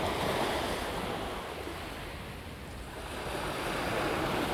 雙口, Lieyu Township - Sound of the waves
Sound of the waves
Zoom H2n MS+XY
4 November 2014, ~10:00